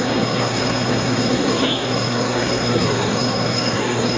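Metal lathe running steadily, its gear train giving a steady high-pitched whine over a constant low hum.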